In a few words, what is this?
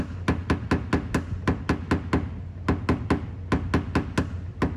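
tap-down tool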